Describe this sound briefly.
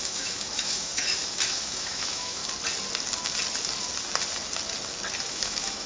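Diced Kobe beef sizzling steadily on a hot flat iron teppan griddle, with scattered sharp clicks throughout.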